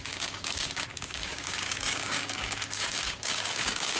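Paper wrapper of a Morde compound chocolate slab crinkling as the chocolate is broken up inside it, with a dense, irregular run of small clicks and crackles as pieces fall into a bowl.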